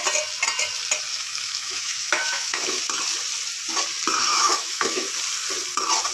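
Chopped tomatoes sizzling in hot oil in a metal kadai, with a metal spoon scraping and stirring the pan in quick, irregular strokes.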